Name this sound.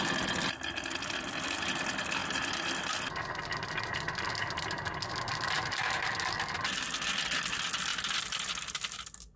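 marbles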